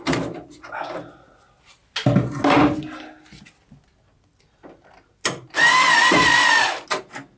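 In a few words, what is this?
electric screwdriver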